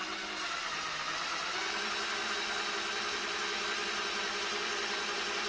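Cordless drill running steadily under load as it drives a long threaded fastener through a plywood block into PVC pipe.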